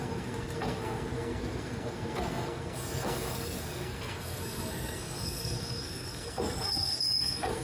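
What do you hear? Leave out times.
Loaded bogie hopper wagons of a stone train rolling slowly past, their wheels clicking and knocking over rail joints at irregular intervals.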